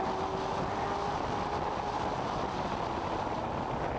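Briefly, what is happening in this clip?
Late Model Stock race car's V8 engine at racing speed, heard from inside the car over heavy wind and road noise. The engine note climbs under acceleration and drops back several times as the car laps the short oval.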